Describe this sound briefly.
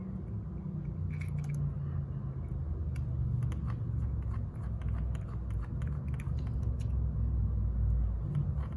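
Screwdriver working a screw in the top of a vintage Century fan's motor housing.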